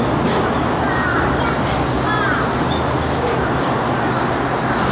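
A few short bird calls over a steady low background hum.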